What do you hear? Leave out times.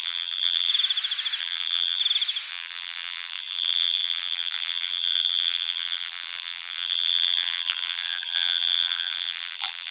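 Insects chirping.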